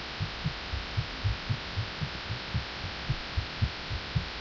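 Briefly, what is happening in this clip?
A woman's heartbeat, fast, picked up close to the chest and heard as a steady run of low, rapid thumps over a faint hum, with her feeling unwell after taking cough medicine.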